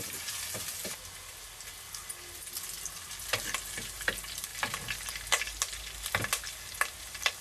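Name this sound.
frying oil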